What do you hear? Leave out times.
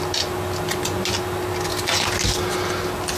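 Small scissors snipping a thin printed sheet, cutting out a tiny piece: a few faint, irregular clicks and snips, with a couple of soft knocks from handling.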